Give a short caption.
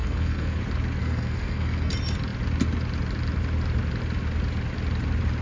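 Vintage tractor engine idling steadily.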